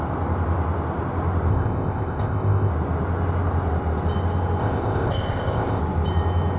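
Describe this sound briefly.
Diesel locomotive of a passenger train running with a steady low hum as it creeps slowly toward the camera.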